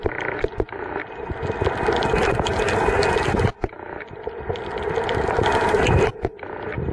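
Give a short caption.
Muffled underwater water noise with a steady hum, heard through an underwater camera's microphone.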